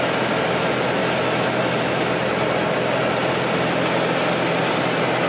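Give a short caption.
Steady drone of a Pitts biplane's piston engine and propeller in cruise flight, heard from inside the cockpit.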